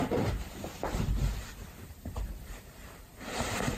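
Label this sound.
sneakers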